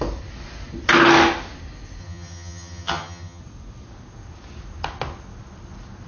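A short scuffing sound, lasting about half a second, comes about half a second in and is the loudest thing. A few light clicks follow, spaced a couple of seconds apart, from a laptop trackpad being clicked.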